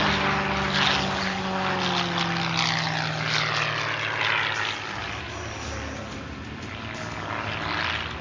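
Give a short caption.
Propeller plane's six-cylinder Lycoming engine, a GameBird GB1 flying aerobatics.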